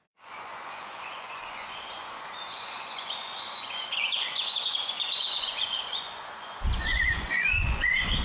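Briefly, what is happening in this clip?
Several wild birds chirping and singing over a steady outdoor hiss.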